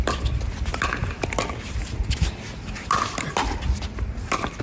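Pickleball rally: a paddle striking a plastic pickleball again and again, sharp pops every half second to second, with the loudest hits about a second in and about three seconds in.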